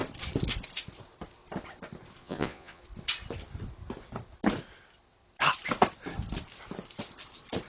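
A young basset hound growling in play during a game of chase, mixed with a quick clatter of scuffling steps and knocks. The sounds come in short bursts, with a brief lull about five seconds in before a louder run.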